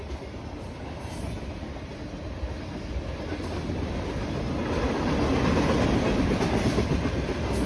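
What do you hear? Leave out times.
Freight train of covered hoppers, tank cars and boxcars rolling past, its steel wheels clacking on the rails.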